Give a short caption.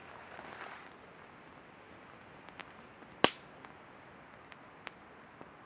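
Wood campfire of dry sticks crackling, with sharp pops at irregular intervals.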